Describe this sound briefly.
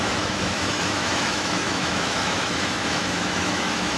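Cat 345CL hydraulic excavator's diesel engine and hydraulics running steadily under load while it digs shot rock: a continuous loud drone with a steady hum.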